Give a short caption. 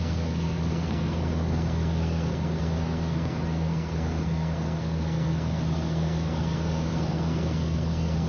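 Piper PA-28 single-engine light aircraft's piston engine and propeller drone heard inside the cabin in steady cruise.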